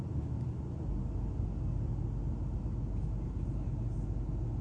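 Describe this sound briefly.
Electric suburban train running, heard from inside the carriage: a steady low rumble of wheels on track and running gear.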